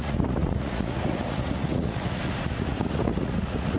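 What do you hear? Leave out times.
De Havilland Canada DHC-6 Twin Otter's twin PT6A turboprop engines running steadily as it rolls along the runway, heard through heavy wind buffeting on the microphone.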